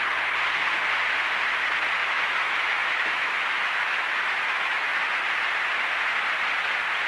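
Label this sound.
audience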